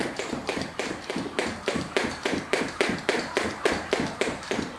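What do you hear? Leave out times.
Two speed jump ropes turned fast in alternate-step speed skipping.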